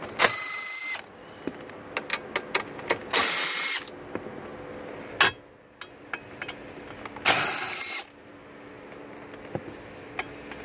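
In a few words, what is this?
cordless drill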